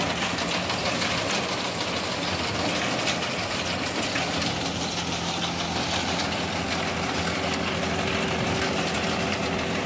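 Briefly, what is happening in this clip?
Mahindra 575 DI SP Plus tractor's four-cylinder diesel engine running steadily under load. It is driving a front-mounted Shakti Kisan reaper binder, whose cutting and binding mechanism runs along with the engine as it cuts standing wheat.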